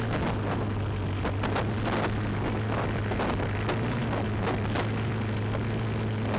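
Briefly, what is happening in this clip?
Wooden Thai fishing boat's engine running loud and steady under way.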